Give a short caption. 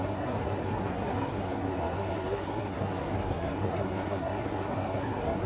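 Diesel locomotive idling at a standstill: a steady low engine drone under a constant hiss, with no change in pitch or level.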